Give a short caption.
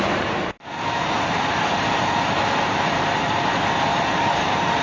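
Large sawmill bandsaw and its drive engine running steadily while the blade rips a red meranti beam, a loud continuous mechanical drone.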